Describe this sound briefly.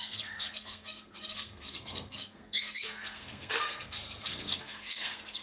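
Zebra finches calling.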